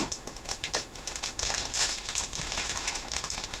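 Plastic snack wrapper crinkling and crackling as it is handled and torn open, a quick irregular run of small crackles.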